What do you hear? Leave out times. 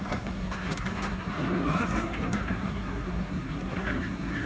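Hitachi UH081 hydraulic excavator's diesel engine running steadily as it digs and swings loads of soft sand.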